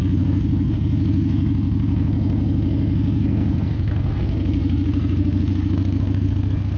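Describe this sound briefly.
A road vehicle's engine running steadily under way.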